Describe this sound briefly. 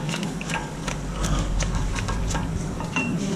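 Light, irregular metallic clicks and ticks of a Phillips screwdriver turning out a loosened brake-rotor retaining screw from the hub.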